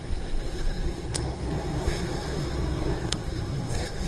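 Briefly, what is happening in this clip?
Lawn mower engine running steadily.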